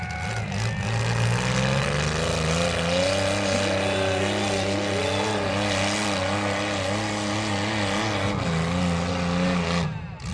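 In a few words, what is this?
car engine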